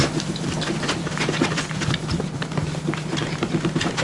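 A cleaning cloth rubbing and wiping across a tablet's freshly applied screen protector: a run of soft scratchy swishes with small taps, over a steady low hum.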